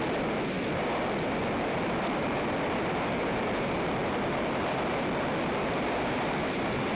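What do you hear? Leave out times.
Steady, even rushing noise picked up by an outdoor nest-cam microphone above the sea, unchanging throughout.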